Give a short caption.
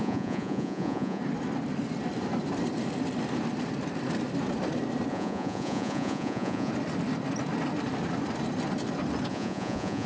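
Quarter-scale miniature railway train rolling along its track, heard from an open riding car: a steady rumble of steel wheels on rail.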